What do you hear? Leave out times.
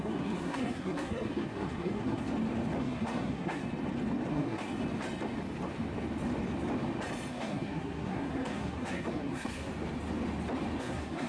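Intercity passenger train coaches rolling past close by, wheels clicking steadily over the rail joints.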